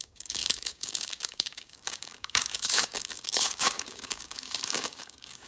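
A foil hockey-card wrapper (2019-20 O-Pee-Chee Platinum pack) crinkling and tearing as it is ripped open by hand, a dense run of crackles and rips that is loudest through the middle and eases off near the end.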